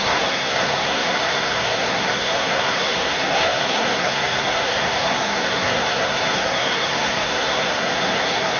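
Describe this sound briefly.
Henry vacuum cleaner running steadily, a constant motor whine over the rush of air, with no change in pitch or level.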